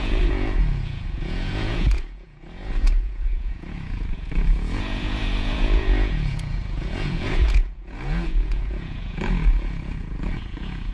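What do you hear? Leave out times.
Dirt bike engine revving up and down over and over as it is ridden, heard from the rider's helmet camera.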